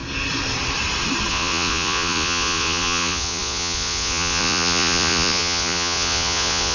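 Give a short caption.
Water rushing at full flow through the plumbing while the newly installed 50-gallon water heater fills.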